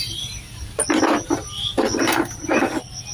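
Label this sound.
birds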